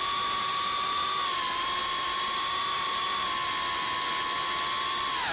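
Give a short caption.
Brushless motors and propellers of a 3-inch FPV cinewhoop (iFlight Cinelog 35) whining steadily at a high pitch over a steady hiss, as heard by its onboard camera.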